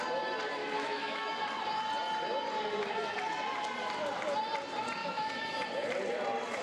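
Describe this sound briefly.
Many spectators' voices calling out and cheering over one another, high-pitched and continuous, as skaters race.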